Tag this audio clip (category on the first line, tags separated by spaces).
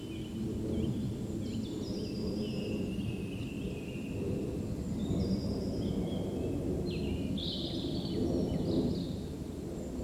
Soundscapes > Nature
data-to-sound artistic-intervention natural-soundscape raspberry-pi Dendrophone phenological-recording nature modified-soundscape sound-installation field-recording alice-holt-forest weather-data soundscape